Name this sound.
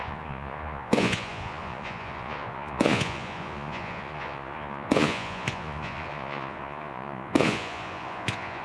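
firework barrage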